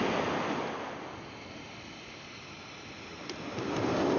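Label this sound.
ocean waves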